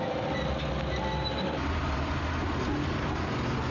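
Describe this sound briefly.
A road roller's diesel engine runs heavily and steadily as its steel drum rolls over and crushes a Honda Activa scooter.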